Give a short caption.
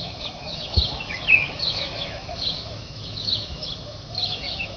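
Small birds chirping rapidly and without a break, with domestic pigeons cooing low underneath and a few soft knocks.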